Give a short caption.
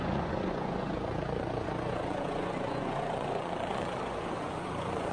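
Medical helicopter's rotor and turbine engine running loud and close as it comes in to land, its rotor downwash buffeting the microphone with a rushing wind.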